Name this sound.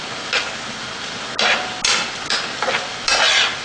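stir-frying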